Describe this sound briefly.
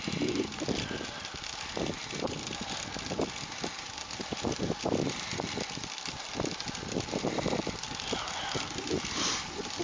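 Wind buffeting the microphone of a camera carried on a moving road bicycle, over a steady hiss of tyres on the road.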